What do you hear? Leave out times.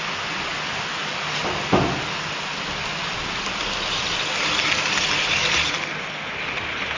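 HO-scale model train (electric locomotive with car-carrier wagons) running on KATO Unitrack past close by.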